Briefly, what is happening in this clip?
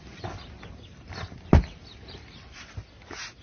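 Pickaxe blows into hard, dry packed earth around the base of a wooden pole.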